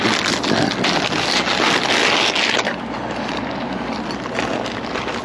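Close crinkling and rustling from handling fishing tackle for about three seconds, then a steady rush of river water.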